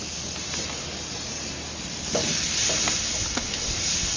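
Raw ground New York strip burger patties sizzling on a screaming-hot grill grate over a live fire. The sizzle grows louder about two seconds in as another patty goes down, with a few short ticks along the way.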